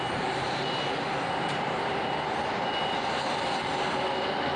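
Rail-yard diesel locomotive engine running steadily, with a few short high beeps coming and going.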